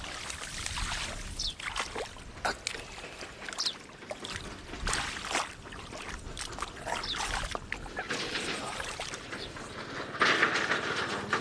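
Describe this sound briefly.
Shallow water splashing and sloshing, with many short irregular splashes.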